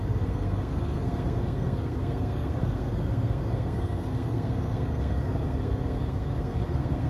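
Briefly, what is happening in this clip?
Steady engine drone heard from inside a moving vehicle: a constant low rumble with a few fixed hum tones over it, unchanging throughout.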